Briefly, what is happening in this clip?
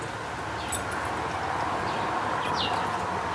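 Dogs digging and scratching in dry, stony dirt, a low, steady scuffling noise, with a few short bird chirps falling in pitch over it.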